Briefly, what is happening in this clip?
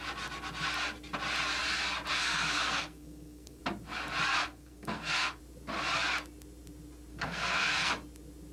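Steel drywall knife scraping dried joint compound off a wall to take down ridges and tracks left from the last coat. It starts with a quick run of short strokes, moves to two longer strokes.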